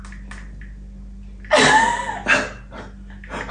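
Sudden bursts of laughter about halfway through, several in a row.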